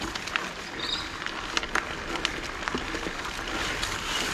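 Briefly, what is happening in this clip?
Mountain bike ridden over a dirt bush trail: scattered knocks and rattles from the bike over bumps.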